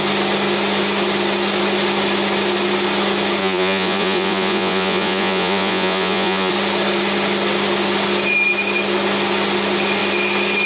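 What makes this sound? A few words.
lathe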